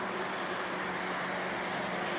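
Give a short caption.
Boeing 747-8F freighter's four GEnx turbofan jet engines during landing.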